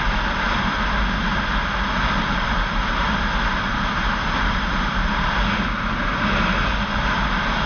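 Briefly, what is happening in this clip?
Motorcycle cruising at a steady highway speed: engine and tyre noise under a constant rush of wind over the camera's microphone, with no change in revs.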